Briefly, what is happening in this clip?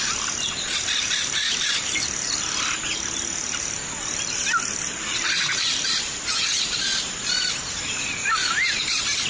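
Small birds chirping and twittering over a steady, high-pitched insect drone like crickets.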